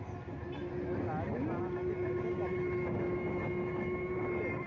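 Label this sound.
horn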